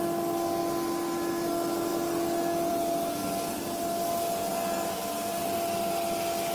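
Axminster Professional planer thicknesser feeding a square hardwood blank through in thicknessing mode, the cutter block planing it with a steady hiss over a whine of several steady tones.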